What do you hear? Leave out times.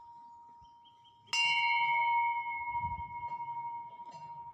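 Large hanging brass temple bell rung by hand, with a clear, long, slowly fading ring.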